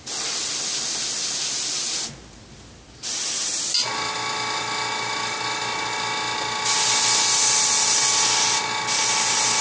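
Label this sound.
airbrush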